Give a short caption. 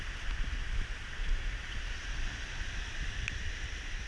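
Storm wind buffeting the microphone in uneven low gusts over a steady rushing hiss.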